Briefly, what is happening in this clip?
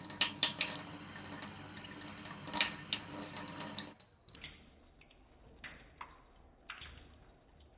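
Thin stream of water from a kitchen tap splashing into a stainless steel sink while a Bengal cat laps at the stream, with many quick splashy clicks.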